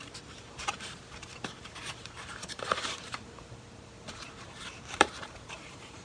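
Light handling noise: scattered small clicks and rustles as airbrush parts are picked up and set into a cardboard box's foam insert, the sharpest click about five seconds in.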